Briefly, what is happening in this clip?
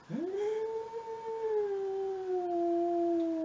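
Tabby-and-white domestic cat giving one long, low yowl at another cat on the other side of a glass door: a territorial threat call.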